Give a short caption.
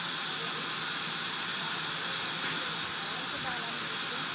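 Large sawmill band saw running and cutting timber.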